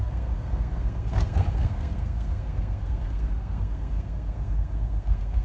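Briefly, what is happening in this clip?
Cab interior of a 1987 Isuzu Pup pickup on the move: the gasoline engine and road make a steady low rumble.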